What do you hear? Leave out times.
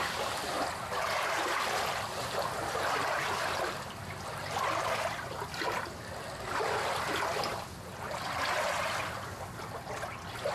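Water lapping against a pier.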